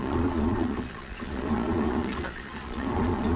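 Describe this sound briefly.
Samsung WA50R5200AW top-load washing machine in its wash stage with a deep fill of water. The wash plate churns the water one way.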